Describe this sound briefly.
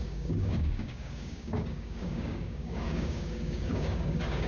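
Fishing boat's engine running steadily under way, with irregular thumps of the hull pounding into choppy waves.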